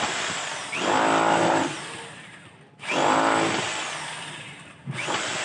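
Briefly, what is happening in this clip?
Electric drill run in short trigger bursts, about seven of them, each starting loud and winding down with falling pitch.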